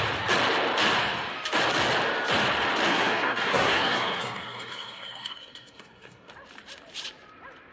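A rapid series of pistol shots in a film soundtrack, about a shot every half second, loud and echoing off the street. The shots stop about halfway through, and the sound dies away to faint scattered clicks and taps.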